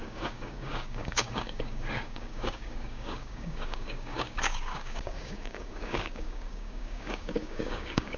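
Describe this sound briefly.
Close-miked crunching and chewing of a mouthful of soft, powdery shaved ice: many irregular crisp crunches. A metal spoon scrapes and scoops at the ice now and then.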